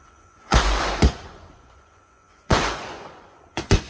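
Aerial fireworks bursting overhead: five sharp bangs in three groups. There are two about half a second apart in the first second and a half, one a little past halfway, and a quick double near the end, each followed by a short fading tail.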